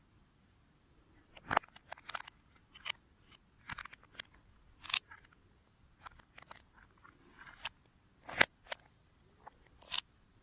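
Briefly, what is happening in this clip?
LEGO bricks being handled and pressed together: irregular sharp plastic clicks and rattles.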